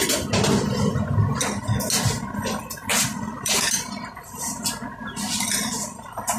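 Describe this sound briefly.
A metal spoon clinking and scraping against ceramic bowls as granulated sugar is scooped from one bowl into another, in irregular light knocks.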